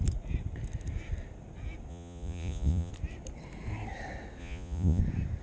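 Wind buffeting the microphone in a steady low rumble, with a few small clicks and rustles from handling a handheld fish scale clipped to a trout's jaw.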